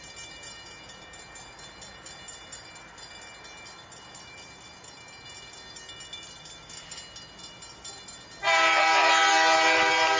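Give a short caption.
Diesel locomotive horn sounding three long blasts as the train approaches a grade crossing.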